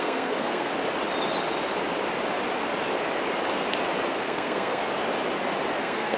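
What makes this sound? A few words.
river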